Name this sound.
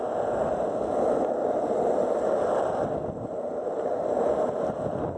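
wheels on asphalt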